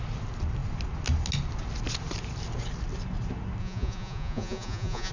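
Trading cards and pack wrappers being handled: scattered light clicks and rustles, with the sharpest click a little past a second in.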